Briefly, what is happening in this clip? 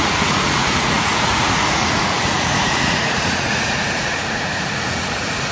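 TS-11 Iskra jet trainer's single turbojet engine running steadily on a ground engine test, an even rushing noise.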